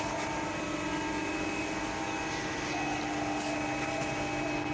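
Steady hum of running hydraulic press brakes, with several steady tones, growing slightly louder about three seconds in. A faint click about three and a half seconds in.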